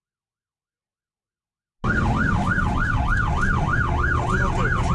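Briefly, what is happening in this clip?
Fire engine's siren on a fast yelp, rising and falling over and over, heard from inside the cab over engine and road rumble.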